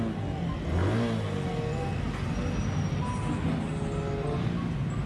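Small motorcycle engine running and revving up about half a second in, then running on steadily.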